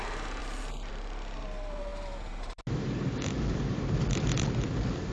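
Car driving noise picked up by a dashcam: steady road and engine noise that cuts off abruptly about two and a half seconds in. A different car's heavier, low engine and road rumble follows.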